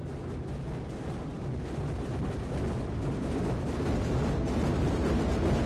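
Massed drums, snare drums and bass drums, beating together in a dense, continuous roll of overlapping strokes, growing steadily louder.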